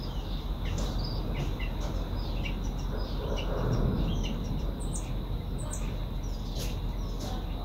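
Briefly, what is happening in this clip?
Small birds chirping on and off over a low, steady rumble, with a faint steady high whine.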